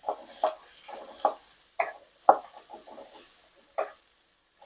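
Wooden spatula stirring vegetables in an aluminium kadai, scraping against the pan in short strokes about every half second, while the vegetables sizzle in oil and butter. The sizzle fades after about a second and a half.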